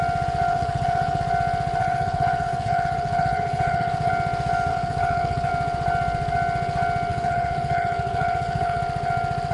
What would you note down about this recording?
In the railway level road, Traffic sound, Train traveling through, Zoom H6 +Rode NT4